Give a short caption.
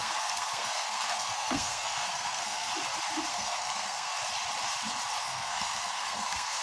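Marinated beef strips sizzling steadily in an oiled frying pan, with a few faint clicks of metal tongs as the meat is turned.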